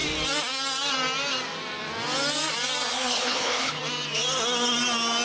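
Several gas-powered fifth-scale RC buggies' small two-stroke engines racing, each buzzing and revving up and down, overlapping at different pitches.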